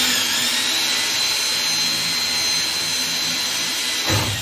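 Cordless drill running at speed, drilling a hole through the car's bare sheet-metal body panel with a steady high whine. A thump a little after four seconds as it stops, then the whine dies away.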